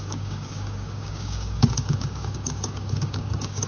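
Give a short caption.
A steady low hum with scattered sharp clicks and taps.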